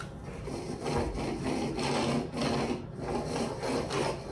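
Magnetic stud finder sliding and rubbing across a painted drywall wall in a series of short scraping strokes, as it is swept along to find the screws in a stud.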